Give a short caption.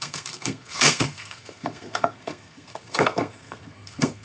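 Porter Cable 18-gauge brad nailer firing brads into plywood gussets.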